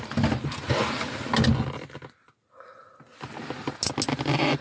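Clicks, knocks and rattling from someone handling an old, long-abandoned car. Two bouts of clatter with sharp clicks, separated by a brief silent gap about halfway.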